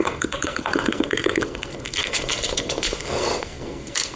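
Close-miked ASMR mouth sounds: rapid, irregular wet clicks and pops, with a brief hiss a little before three and a half seconds in.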